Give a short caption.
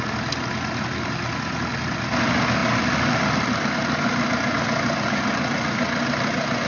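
Vintage tractor engine running steadily under load as it pulls a plough through stubble.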